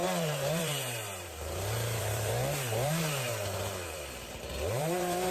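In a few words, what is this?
chainsaw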